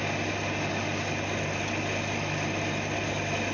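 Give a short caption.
John Deere 997 zero-turn mower's diesel engine running steadily while mowing, with an even drone that holds the same pitch and level throughout.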